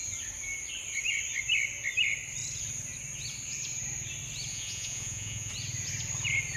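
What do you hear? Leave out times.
Outdoor ambience.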